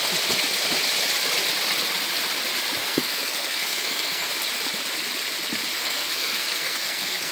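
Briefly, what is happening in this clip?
A small forest creek cascading down layered rock in a little waterfall: a steady rushing and splashing of water close to the microphone.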